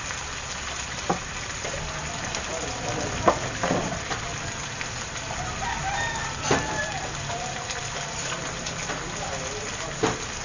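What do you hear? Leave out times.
Sardines, tomato, onion and garlic sautéing in a wok, a steady sizzle.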